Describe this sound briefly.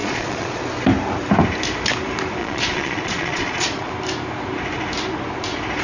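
Liquid pouring into a glass and foaming, with a crackling fizz.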